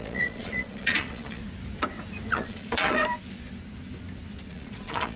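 Clicks and clanks from the metal lid of a top-loading washing machine being handled and lifted, the loudest clank with a short metallic ring about three seconds in, over a low steady hum.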